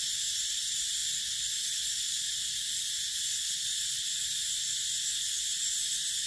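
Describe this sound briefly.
Steady insect chorus, an even high-pitched drone that does not change.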